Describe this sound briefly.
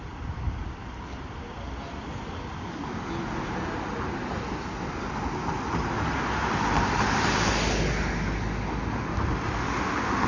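Road traffic.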